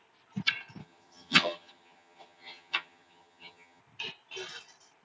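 Chalk on a blackboard drawing lines and arrowheads: faint scattered taps and clicks, with one longer scrape a little after four seconds in.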